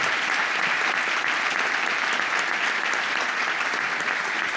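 Audience applauding, a dense patter of many hands, with one nearby clapper's sharper claps standing out about three times a second.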